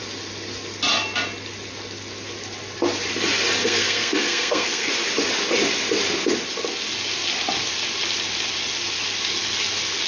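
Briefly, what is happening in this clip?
Vegetables and herbs sizzling in a large metal pot on a gas stove while a slotted metal ladle stirs them.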